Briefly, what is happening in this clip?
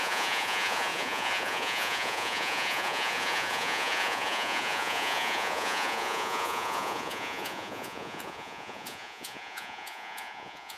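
WAP-4 electric locomotive of the Rajdhani Express sounding one long horn blast as it approaches at speed.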